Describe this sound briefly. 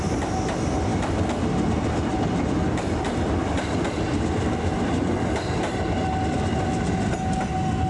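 JR 205-series electric commuter train running past, its wheels clattering over the rail joints in a steady rumble.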